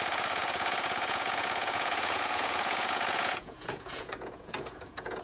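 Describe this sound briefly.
Single-needle home embroidery machine stitching fast, a dense continuous needle chatter, sped up in playback, as it sews on a cork backing.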